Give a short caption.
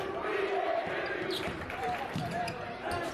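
A basketball game in a gym: the ball bouncing on the hardwood court now and then, over steady chatter and shouting from the crowd, in a hall that echoes.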